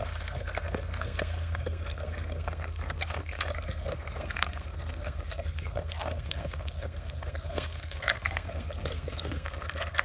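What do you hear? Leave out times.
Goat bucks eating pellet feed from a plastic feed pan: a continuous run of small crunching and clicking noises as they chew and nose through the pellets, over a steady low hum.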